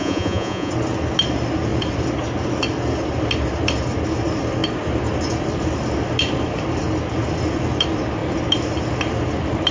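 Clown marionette being worked, its hard parts giving scattered light, sharp clicks and taps, a dozen or so at uneven intervals, the loudest about one and six seconds in, over a steady low hum.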